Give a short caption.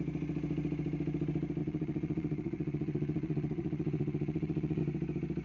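Bajaj Dominar 400's single-cylinder engine idling steadily through an SC-Project aftermarket exhaust.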